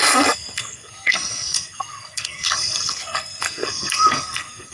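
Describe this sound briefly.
Close-up eating sounds.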